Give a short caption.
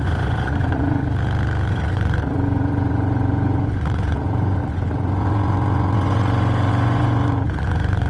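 Stage 2-tuned Harley-Davidson Milwaukee-Eight 117 V-twin pulling the motorcycle along the road, its note rising and dropping with the throttle several times, with wind noise over the helmet microphone.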